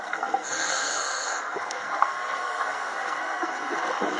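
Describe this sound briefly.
Scuba diver breathing through a regulator.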